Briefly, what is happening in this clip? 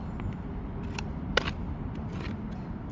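A small hand hoe digging and scraping into dry, lumpy garden soil, in short irregular scrapes and clicks.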